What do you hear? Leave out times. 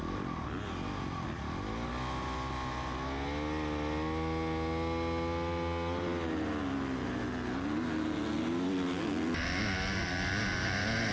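Dirt bike engine under load in deep sand, revving up and down as the rider works the throttle. The pitch keeps sliding.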